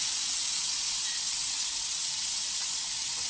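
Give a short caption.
Chicken breasts frying in butter in a frying pan, giving a steady, even sizzle.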